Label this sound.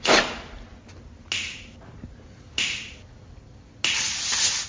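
finger snapping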